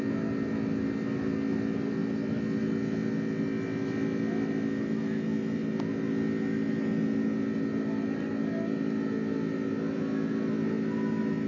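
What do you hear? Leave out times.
Buzzsaw tones from an Airbus A330-300's Rolls-Royce Trent 700 turbofans at takeoff thrust, heard from inside the cabin: a steady stack of droning tones over the rush of engine and air noise, running through the last of the takeoff roll and into the climb. The buzzsaw is the sign of the fan blade tips turning faster than sound at full takeoff power.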